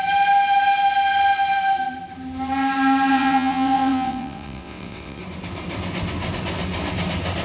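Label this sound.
steam train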